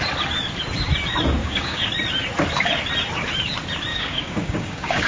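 Birds chirping: a quick series of short, high, arched chirps, two or three a second, that stops about four seconds in. A few soft knocks come through underneath, and a louder rush of noise comes near the end.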